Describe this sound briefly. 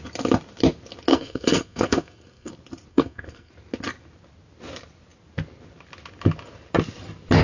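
Cowboy boot heel grinding the remains of a small diecast John Deere toy tractor into a concrete floor: bursts of crunching and scraping metal and plastic fragments.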